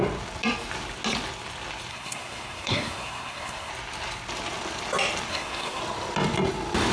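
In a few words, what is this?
frying pan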